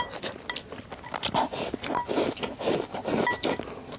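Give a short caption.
Close-up eating sounds of a person chewing mouthfuls of rice, picked up by a clip-on microphone, with irregular light clicks of chopsticks against the rice bowl, a few of them ringing briefly.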